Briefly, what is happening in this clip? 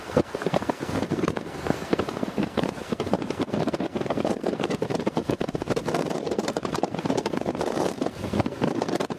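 Blizzard wind buffeting the microphone in hard, gusty blasts.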